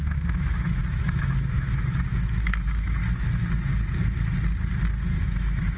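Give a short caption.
Steady loud rumble and hiss of fast travel downhill over packed snow, with a few faint clicks.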